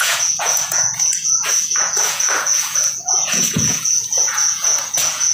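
Crickets chirping in a steady, rapid pulse, with short irregular scraping and tearing sounds as a ripe jackfruit's bumpy rind is pried apart by hand along a knife cut.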